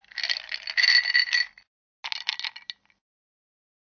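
Ice rattling and clinking in a cocktail shaker: a longer burst of shaking, then a shorter one about two seconds in.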